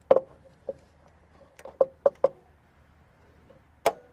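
A series of sharp metallic clicks and clanks, about seven in four seconds, with a brief ringing after the last: locking pliers (Vise-Grip) being set and clamped onto the bottom of the chainsaw mill's rail to hold the sled in place.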